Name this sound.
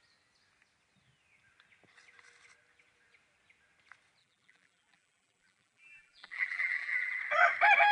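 rooster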